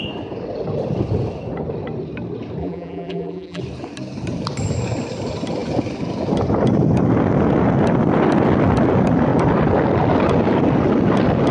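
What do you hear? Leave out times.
Wind rushing and buffeting over the microphone of a moving motorcycle, a dense steady rumble.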